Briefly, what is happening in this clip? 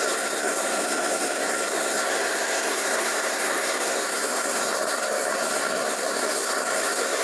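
Two small vibration motors fixed to a small enamel pot, run in parallel at 5 volts with the pot pressed against a wall, making a loud, steady, drill-like buzz.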